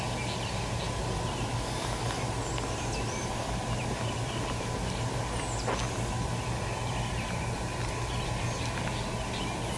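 Distant EMD diesel locomotive, an F40PH-2, running with a steady low rumble as it approaches. Birds chirp over it, and one sharp falling whistle comes about halfway through.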